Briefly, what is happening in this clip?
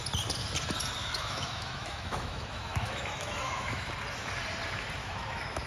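A basketball bouncing on an indoor court during play: a series of sharp thuds.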